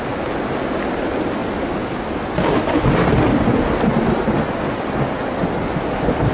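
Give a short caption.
Steady rain over ocean surf in a continuous wash of noise.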